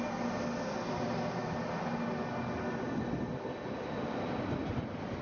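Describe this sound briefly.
Italian FS E.402 electric locomotive and its Intercity coaches rolling past along the platform, the wheels rumbling and clacking over the rail joints.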